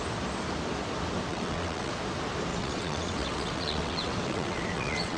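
Mountain stream running over rocks, a steady rushing hiss, with a few faint bird chirps in the second half.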